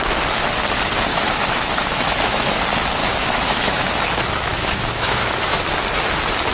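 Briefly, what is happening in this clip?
Steady rain falling on the tent, with several sharp knocks and thumps of gear being handled and set down.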